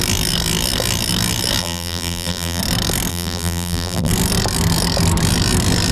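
Boat's outboard motor running at a steady low hum, with wind rushing over the microphone. A light, irregular ticking comes about once or twice a second as a fishing reel is cranked in against a hooked fish.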